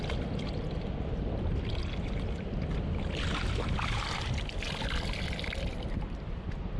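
Water splashing and sloshing as a hand and feet stir sand in shallow seawater, louder from about halfway through. Wind rumbles on the microphone.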